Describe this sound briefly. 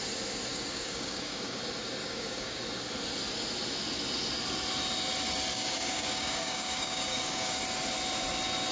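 Capstone microturbine running: a steady rushing whine with high-pitched tones on top.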